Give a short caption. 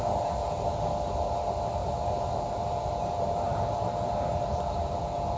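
A steady droning hum holding one clear tone, over a fluctuating low rumble. It is a constant distant industrial noise that the uploader thinks comes from a power plant rather than the railway or highway.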